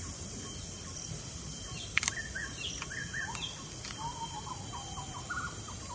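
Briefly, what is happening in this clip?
Wild birds chirping and warbling over a steady outdoor hiss.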